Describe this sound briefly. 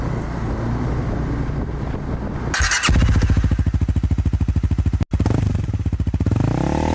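Honda CB300F single-cylinder motorcycle engine running under way with wind noise.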